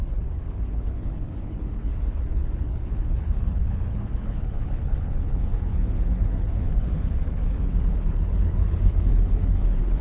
As per the other "bigwave to shallow" sounds, but stretched a bit using Paulstretch in Audacity.